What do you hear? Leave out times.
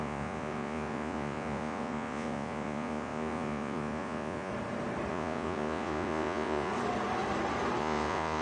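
Weisser 16-inch gap bed engine lathe running, its geared headstock and spinning chuck giving a steady hum.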